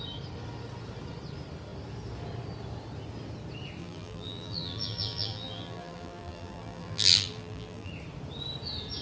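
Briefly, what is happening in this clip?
Green parakeet squawking.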